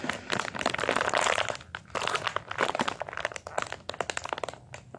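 Clear plastic bag crinkling and crackling in irregular bursts as a squishy toy is handled inside it, with short lulls about two seconds in and near the end.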